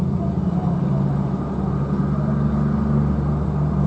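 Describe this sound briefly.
Petrol dispenser's pump motor running with a steady low hum while fuel is pumped into the car through the hose.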